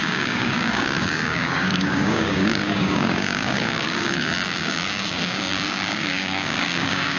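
Motocross dirt bike engines revving hard, their pitch climbing and falling as riders accelerate and back off through the corners.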